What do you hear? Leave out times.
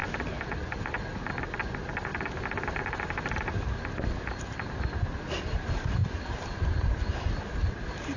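Soft rustling of a cloth bag and dry grass as a northern quoll is let out onto the ground.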